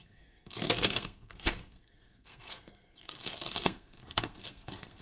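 Large kitchen knife cutting through a crisp fried Korean potato-and-onion pancake on a plate: several crackly cutting strokes, with sharp clicks of the blade against the plate.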